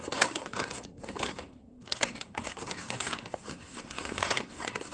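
Plastic packaging crinkling and rustling in irregular crackles as a plastic food pouch and a zip-top bag are pushed into a plastic tote bag, with a brief quieter spell about a second in.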